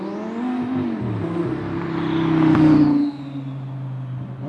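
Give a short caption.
Twin-turbo V10 Audi R8 accelerating hard past.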